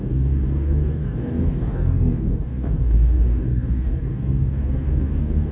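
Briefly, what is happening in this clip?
Low, uneven rumble of a vehicle on the road, swelling and easing, with no clear engine note.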